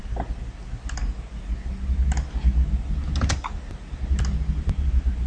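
Scattered clicks of a computer keyboard and mouse, roughly one or two a second, over a low steady hum.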